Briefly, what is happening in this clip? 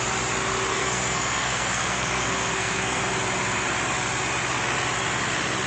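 Diesel tractor engines running steadily.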